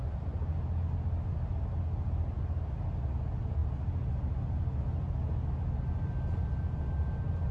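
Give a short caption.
Alexander Dennis Enviro400 MMC double-decker bus heard from inside the cabin while cruising along an open road: a steady low engine and road rumble.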